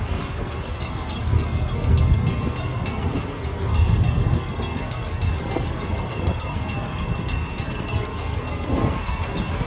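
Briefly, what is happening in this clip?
Freight boxcars rolling slowly on yard track, a steady low rumble with soft swells as wheels pass.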